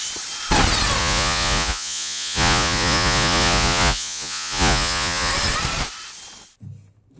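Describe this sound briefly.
Angle grinder grinding a stainless steel knife blank.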